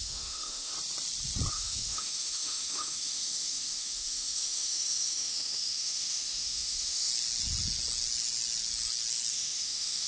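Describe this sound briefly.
Rattlesnake rattling its tail in a steady, unbroken high buzz that wavers slightly, with the snake coiled defensively and its head raised.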